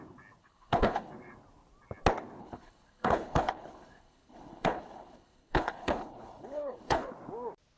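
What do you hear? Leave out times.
A rapid series of about ten shotgun shots, some in quick pairs, each trailing off in an echo.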